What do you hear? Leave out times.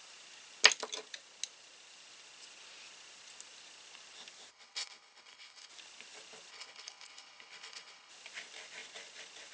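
Colored pencil scratching and rubbing on painted paper in short shading strokes.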